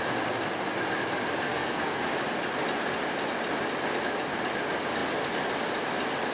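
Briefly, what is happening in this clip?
ABC eight-cylinder marine diesel engines running in a tugboat's engine room: a loud, steady mechanical din that holds an even speed throughout.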